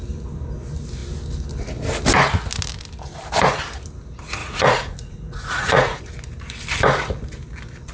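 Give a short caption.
Kitchen knife chopping a red bell pepper on a wooden cutting board.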